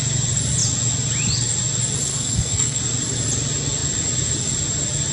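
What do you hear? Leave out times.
Steady low background rumble under a thin, high, steady whine.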